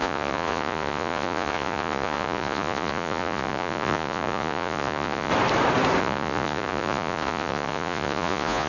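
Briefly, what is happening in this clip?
Steady rain falling on leafy plants, an even hiss with scattered drop ticks.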